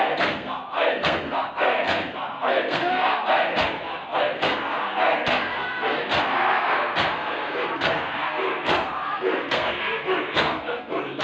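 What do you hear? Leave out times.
Crowd of Shia mourners doing matam, beating their chests with open hands in unison.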